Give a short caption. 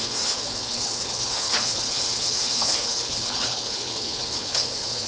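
Thin-sliced ribeye beef sizzling steadily on a hot ridged grill pan, with a few light clicks of tongs against the pan.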